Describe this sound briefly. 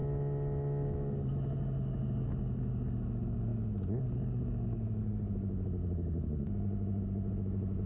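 Yamaha FZ6 inline-four engine through a Dominator aftermarket exhaust, running under way.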